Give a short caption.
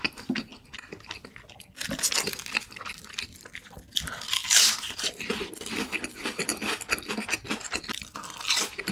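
Close-miked eating sounds: noodles in cream sauce being slurped and chewed.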